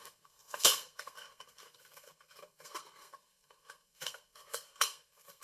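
Scissors cutting through a plastic milk bottle: a string of irregular snips and clicks, the loudest about half a second in.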